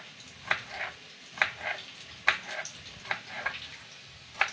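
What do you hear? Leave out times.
Knife chopping green chillies on a plastic cutting board.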